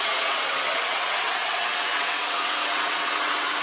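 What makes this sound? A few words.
hair dryer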